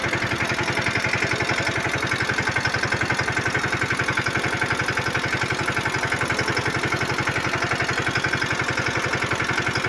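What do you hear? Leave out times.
Mahindra Yuvraj mini tractor's single-cylinder diesel engine running steadily at low speed, with a fast, even firing beat.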